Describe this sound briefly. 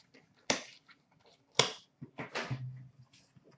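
Trading card packs being torn open and handled: cardboard and wrapper rustling and crinkling.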